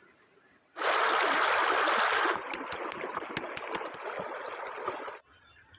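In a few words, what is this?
stream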